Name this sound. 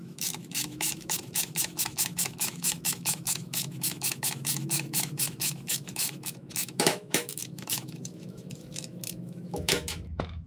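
ratchet wrench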